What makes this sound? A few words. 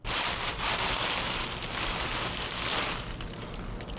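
broom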